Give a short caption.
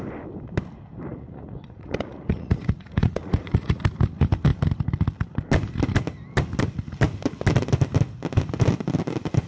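Fireworks display.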